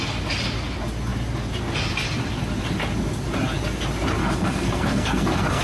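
Peckett 0-4-0 tank steam locomotive running slowly in along the platform, a steady low rumble of engine and wheels that grows louder as it draws near, with a hiss of steam, loudest near the end.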